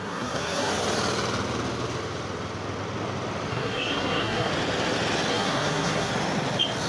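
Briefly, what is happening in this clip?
Steady motor-vehicle traffic noise with a low engine hum.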